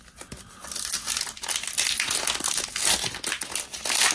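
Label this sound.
foil wrapper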